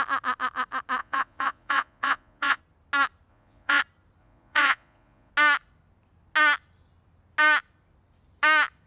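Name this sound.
woman's voice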